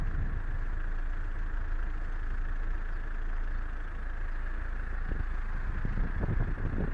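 Car driving at low speed: a steady low engine and road rumble, with a few low thumps toward the end.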